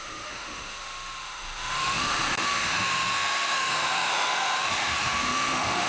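1800-watt corded Makita electric chainsaw cutting through a dry, hard log: a steady motor whine with the chain rasping through the wood. About one and a half seconds in, the cutting noise gets markedly louder and harsher as the chain bites deeper.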